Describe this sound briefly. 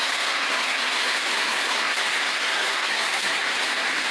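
HO scale model freight train running on the layout track.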